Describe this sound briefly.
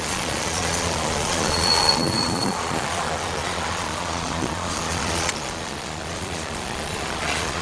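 Freight train of covered hopper cars rolling past, a steady rumble of steel wheels on the rail.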